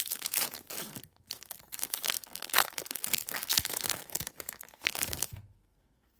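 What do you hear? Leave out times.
Foil Magic.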